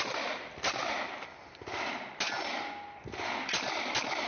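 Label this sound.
handgun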